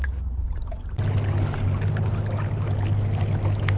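Small waves washing and lapping against a rocky shoreline, a steady wash that comes in about a second in, with a few faint clicks.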